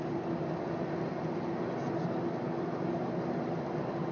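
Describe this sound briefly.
Steady drone of a 1997 Steyr SL 12 bus with a Volvo diesel engine, running at cruising speed and heard from inside the passenger cabin together with road and tyre noise.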